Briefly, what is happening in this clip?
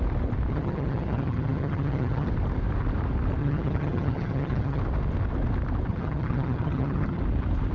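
UTV engine running with a deep rumble, its pitch rising in a few short glides as it pulls away.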